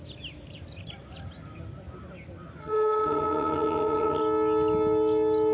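Birds chirping faintly. About two and a half seconds in, a loud horn starts: a held chord of several steady tones that lasts about three and a half seconds and then cuts off.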